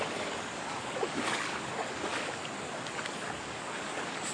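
Steady rush of a shallow river flowing over rocks, with a few faint ticks.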